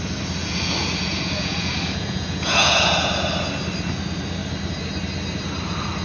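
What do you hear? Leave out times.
Steady low hum inside a parked car's cabin.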